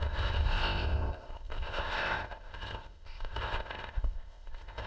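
Irregular scraping and rustling of clothing and climbing harness rubbing against a body-worn camera, over a low rumble.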